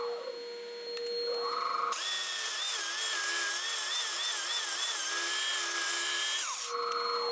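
Finger belt sander sanding out ripples in the bottom of a wooden goblet bowl. A loud whine starts about one and a half seconds in, wavers in pitch and winds down near the end. A quieter, steady machine whine runs before and after it.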